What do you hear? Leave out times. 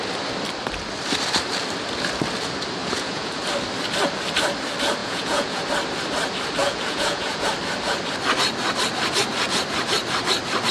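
Folding pruning saw cutting through a log.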